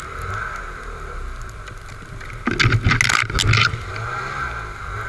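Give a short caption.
Snowmobile engine running with a steady drone on a trail ride, picked up by the sled-mounted camera.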